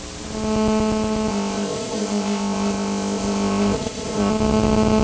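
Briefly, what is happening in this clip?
A steady low-pitched hum with a row of overtones, swelling and fading in slow waves.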